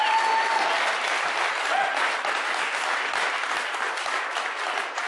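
Large audience applauding: dense clapping that slowly dies down.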